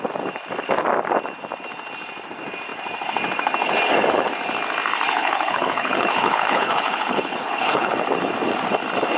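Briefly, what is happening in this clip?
Helicopter flying past.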